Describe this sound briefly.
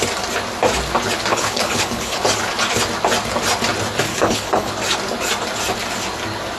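Hand beating thick ground moong dal batter in a steel bowl to work air into it.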